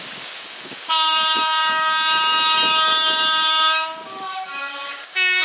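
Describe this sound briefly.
Class 360 electric multiple unit sounding its two-tone horn as a warning on approach to a foot crossing.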